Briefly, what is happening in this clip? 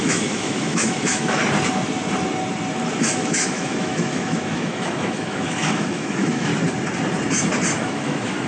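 Container flatcars of a freight train rolling past at speed, with a steady rumble.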